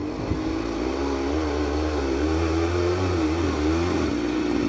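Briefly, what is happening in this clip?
Two-stroke Ural chainsaw engine driving a homemade single-wheel snow vehicle, running under load.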